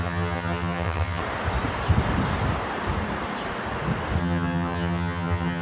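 Wind buffeting the camera microphone: low, uneven rumbling gusts that pick up about one and a half seconds in, over a steady outdoor hiss.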